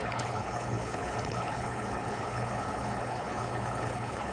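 Steady low machine hum holding several fixed tones, with a few faint clicks near the start and about one and a half seconds in.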